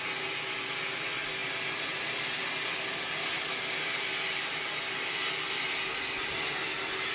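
New Holland TR99 combine running steadily while shelling corn with a 12-row corn head: a constant machine drone with a strong hiss and a steady hum.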